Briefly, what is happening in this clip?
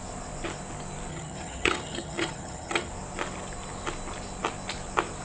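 Close-up chewing of a mouthful of fried rice vermicelli: wet mouth clicks and smacks.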